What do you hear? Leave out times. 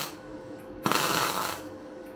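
Workshop tool sounds: a quick run of about nine sharp knocks or rattles.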